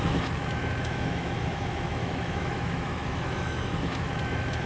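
Steady rush and hum of a parked Boeing 737-800 flight deck's air-conditioning and equipment, with a low rumble, a thin steady whine and a few faint clicks.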